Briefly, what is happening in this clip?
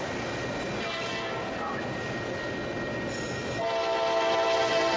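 Norfolk Southern freight locomotive's air horn sounding repeated blasts.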